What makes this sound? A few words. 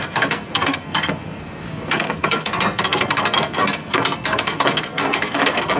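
strap winch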